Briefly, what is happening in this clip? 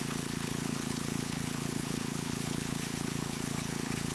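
Engine of a large water pump running steadily at constant speed.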